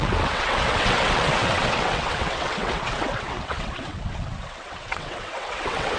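Wind buffeting the microphone, with the wash of sea waves underneath.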